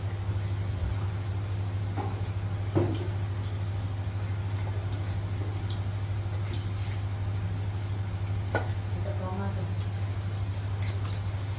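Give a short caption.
Plates, cups and serving spoons clinking and tapping now and then as people eat, over a steady low hum.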